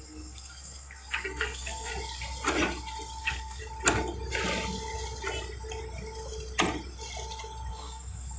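Wet concrete sloshing and splashing as it is tipped from a Hitachi excavator's bucket into rebar formwork, with the excavator's diesel engine running steadily underneath and several sharp knocks along the way.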